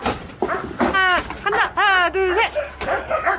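A dog with its head thrown back giving a run of short, high, yelping howls. Each call falls in pitch, and the loudest come in the middle.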